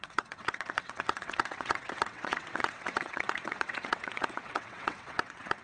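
Audience applauding: a crowd of many people clapping, starting at once and dying away near the end.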